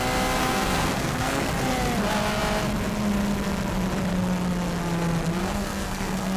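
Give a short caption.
Honda Civic Si's K20 2.0-litre naturally aspirated four-cylinder engine heard from inside the cabin, pulling at fairly steady revs that creep up slowly, with several sudden steps in pitch as gears are changed.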